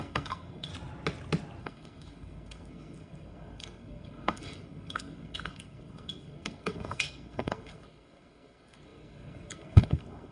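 A metal fork clicking and scraping against a metal plate in scattered taps, with chewing in between; a louder knock comes about nine and a half seconds in.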